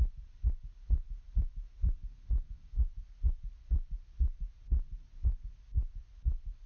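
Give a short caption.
A human heart beating after exercise, still recovering from the effort: a steady, regular rhythm of paired low lub-dub thumps.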